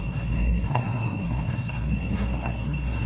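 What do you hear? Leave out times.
Steady, high-pitched drone of insects calling on one unbroken pitch, over a low rumble.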